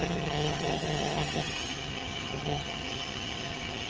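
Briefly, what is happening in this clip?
Electric hand mixer running, its beaters whirring through cupcake batter in a stainless steel bowl, with a steady motor whine.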